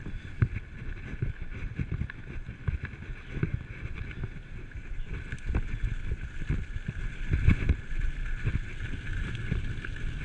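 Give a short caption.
Giant full-suspension 27.5-inch mountain bike riding fast downhill on a dirt trail: the tyres rumble over the ground, with frequent short knocks and rattles from the bike over bumps and roots, and wind noise on the microphone.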